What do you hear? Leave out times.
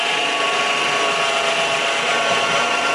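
12-volt electric winch switched on and running steadily, winding in its cable to raise a wheelchair lift platform. It is a loud, even motor-and-gear whine with several steady tones.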